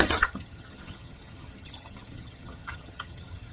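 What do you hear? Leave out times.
Close-up eating sounds of fufu with banga soup and tilapia eaten by hand: chewing with soft, wet mouth clicks.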